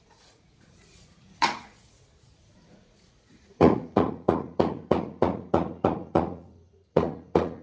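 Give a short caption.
Hammer tapping a granite stair tread down into its cement mortar bed to set it level: a few scattered knocks.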